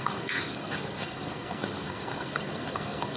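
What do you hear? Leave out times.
Egg and potato curry simmering in a kadai, a steady soft bubbling.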